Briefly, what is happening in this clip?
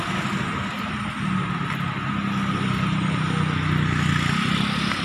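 Road traffic.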